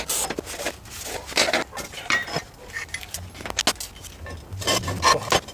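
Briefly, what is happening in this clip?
Metal go-kart torque converter parts and tools clinking, tapping and scraping against each other and the workbench as they are handled, in many short sharp knocks and rubs.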